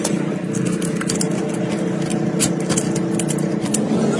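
Scattered light clicks and taps of fingers handling and pressing adhesive tape onto a metal loudspeaker frame, over a steady low hum.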